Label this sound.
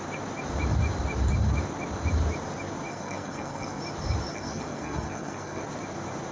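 cricket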